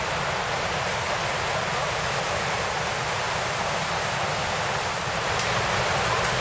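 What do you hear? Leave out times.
Box Canyon Falls rushing in its narrow rock gorge.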